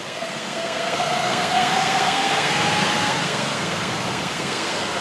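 Bread-crumbed fish pakoras deep-frying in a kadhai of hot mustard oil: a steady sizzling hiss that swells over the first couple of seconds. A faint high tone rises slowly in the background during the first half.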